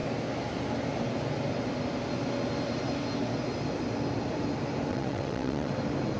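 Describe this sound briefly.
A stationary KTX-Sancheon high-speed train's power car is running its onboard ventilation and auxiliary equipment, giving a steady, loud mechanical hum as the train stands waiting to depart.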